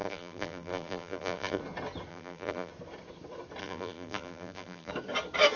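Screwdriver backing out a small screw from the gas-burner cover of a caravan fridge: a run of faint, irregular light clicks of metal on metal.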